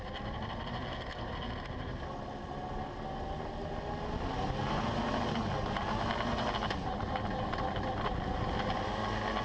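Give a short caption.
ATV engine running under way, its pitch rising and falling with the throttle.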